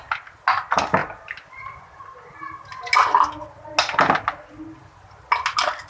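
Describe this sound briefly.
Plum sharbat poured from a ladle into a drinking glass, splashing and gurgling in about six short bursts, with the ladle knocking against the bowl and glass.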